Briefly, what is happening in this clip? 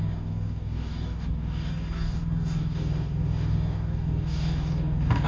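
Diesel truck engine idling steadily, with scattered clanks, clicks and rattles of metal ratchet-strap buckles and gear being handled and stowed.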